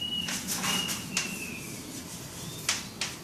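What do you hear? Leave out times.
Chalk writing on a blackboard, faint.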